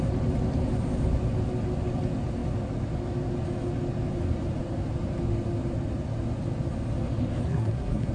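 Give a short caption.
Inside a heavy truck's cab while it cruises along a highway: the engine runs steadily under tyre and road rumble, with a steady hum.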